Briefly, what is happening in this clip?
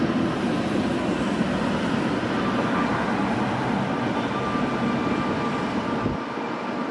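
Tatra-bodied rail-grinding tram passing while grinding the rails.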